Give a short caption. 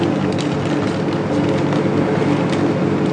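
A steady mechanical hum, like a motor or fan running, under a hiss.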